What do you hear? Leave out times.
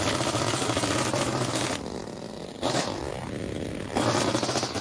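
A small gas engine on lawn equipment running steadily and loud.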